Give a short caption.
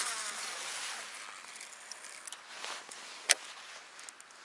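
Handling noise from an angler and his fishing gear.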